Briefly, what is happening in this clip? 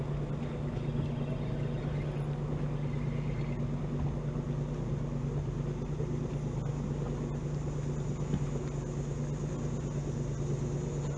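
Boat motor running steadily with a low, even hum.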